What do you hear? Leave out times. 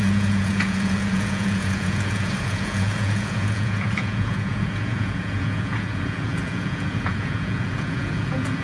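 Cabin noise of an Airbus A380 taxiing, heard from over the wing.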